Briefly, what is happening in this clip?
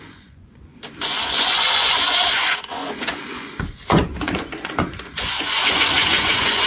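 Impact wrench running in three bursts, a high whine over rapid hammering, driving bolts home tight.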